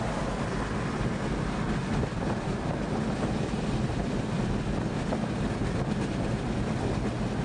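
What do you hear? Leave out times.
1980s Toyota SR5 4x4 pickup cruising at highway speed, heard from inside the cab: a steady engine hum under road and wind noise.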